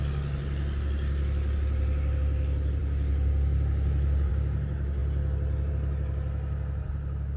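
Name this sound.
engine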